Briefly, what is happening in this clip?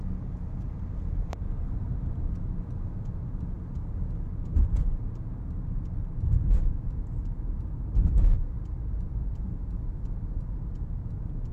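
Steady low road and engine rumble heard from inside the cabin of a moving car. A few short dull thumps stand out.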